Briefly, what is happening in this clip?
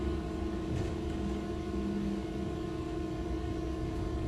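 Cabin noise of a 2015 Ursus T70116 electric trolleybus in motion: a low rolling rumble with a steady hum over it.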